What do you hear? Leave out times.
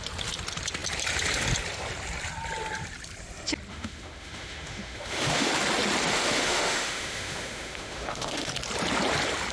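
Shallow seawater splashing and lapping as a dachshund wades and paddles through it.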